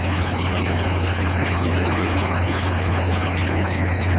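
Turbulent river water rushing and splashing over the edge of a boat's deck, over the steady low drone of the boat's engine.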